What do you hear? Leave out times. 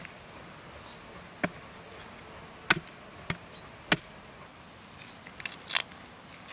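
A skinned lamb's head being split open on a wooden chopping stump.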